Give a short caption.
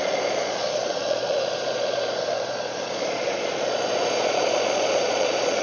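Handheld hair dryer blowing steadily, drying wet alcohol ink on linen.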